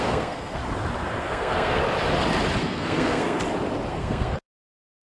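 Ocean surf breaking and churning around a camera at the waterline: a loud, rushing wash of water that cuts off abruptly about four seconds in.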